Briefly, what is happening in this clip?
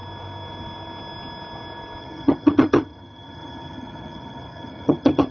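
Claw hammer driving nails into a plywood chair frame.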